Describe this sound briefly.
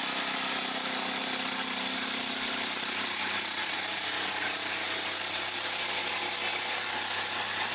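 Ryobi CJ-250 jigsaw running steadily as it cuts its way down through plywood, fed by its own weight along a guide rail.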